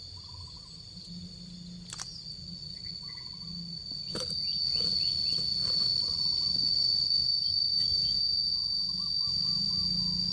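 A steady high-pitched drone of insects, growing louder about halfway through, with two sharp knocks a couple of seconds apart early on.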